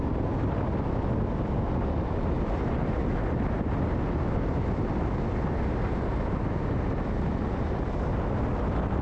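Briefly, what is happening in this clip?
Wind rushing over the microphone of a downhill skateboarder at racing speed, mixed with the steady roll of urethane wheels on rough asphalt.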